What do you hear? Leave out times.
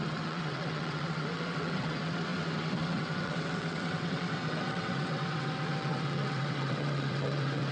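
Diesel railcar running under power, heard from inside the carriage.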